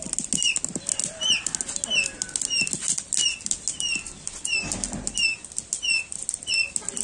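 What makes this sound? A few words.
bird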